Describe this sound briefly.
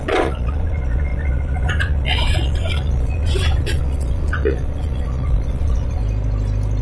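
JCB 3DX backhoe loader's diesel engine running steadily at work while the backhoe digs soil and dumps it into a tractor trolley.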